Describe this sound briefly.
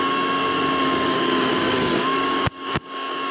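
Ryobi 14-inch electric chainsaw running and cutting brush and branches, its motor whine gliding up and down in pitch as it speeds up and bogs under load.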